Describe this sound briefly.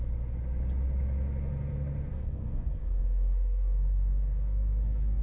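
Steady low rumble of a Scania S500 truck's engine and road noise, heard from inside the cab while driving slowly.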